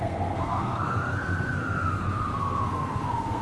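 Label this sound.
siren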